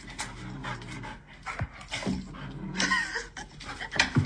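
Golden retriever panting in quick, irregular breaths.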